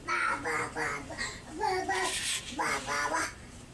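A toddler babbling in a quick run of short syllables, with a brief breathy sound midway; it stops about three and a half seconds in.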